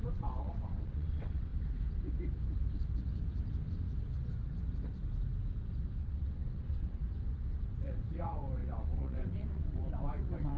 A group of old people in the chat, Traffic sound, in the Park